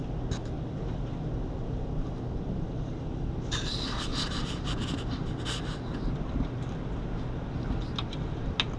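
Raccoons feeding right at the microphone: scratchy rustling and crackling, densest from about three and a half to five and a half seconds in, with a few sharp clicks near the end, over a steady low rumble.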